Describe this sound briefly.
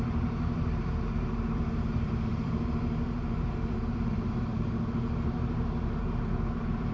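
Queensland Rail Diesel Tilt Train's diesel power car idling at a standstill: a steady, unchanging engine hum.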